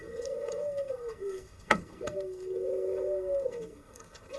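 Barbary dove (puter) cooing: two rolling coos about a second and a half each, with a third starting near the end. A single sharp click comes about two seconds in.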